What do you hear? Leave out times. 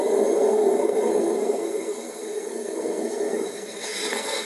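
Natural sound of Ecuador's Tungurahua volcano erupting, played from a news video through computer speakers and re-recorded.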